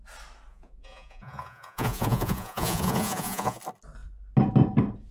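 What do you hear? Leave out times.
Kitchen handling noises: a glass plate of cookies scuffing and clinking as it is set on a counter, with rubbing and scraping.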